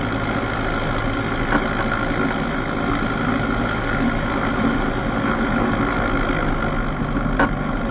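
Cessna 172's piston engine running steadily at low taxi power, with a couple of brief faint knocks, one about a second in and one near the end.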